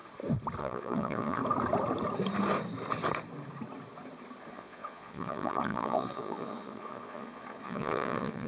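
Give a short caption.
Scuba breathing heard underwater.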